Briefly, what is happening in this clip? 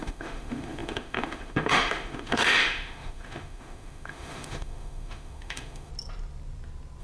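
Plastic clicks, snaps and knocks as the back plate and housing of a Sonoff NSPanel Pro are fitted together by hand, with small scrapes and ticks between.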